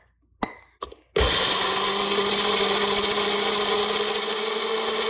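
A few light knocks of a wooden spoon as softened fried onions are scraped into a blender jar. About one and a half seconds in, an electric blender starts abruptly and runs steadily at high speed, grinding the onions to a paste.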